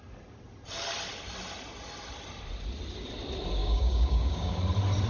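Berlin U-Bahn train pulling out of an underground station: a hiss about a second in, then a low rumble that builds and grows loud as the train gathers speed, its motor hum beginning to rise in pitch near the end.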